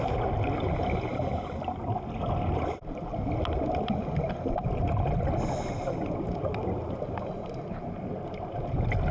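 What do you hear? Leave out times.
Underwater sound heard through a GoPro's waterproof housing: a steady muffled water rumble.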